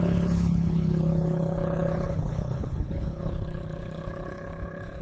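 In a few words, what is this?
engine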